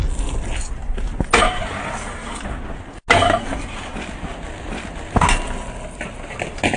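Stunt scooter's wheels rolling on concrete, broken by four sharp clacks as the scooter's deck and wheels slam down on the ground or the bar during tricks, spaced about one and a half to two seconds apart.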